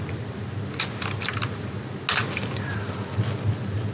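A few quiet computer keyboard keystrokes: a single click about a second in, some faint ones just after, and a louder cluster a little past two seconds, over a faint low hum.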